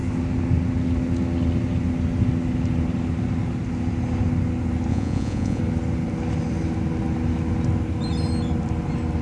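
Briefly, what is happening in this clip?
Steady low rumble of city traffic.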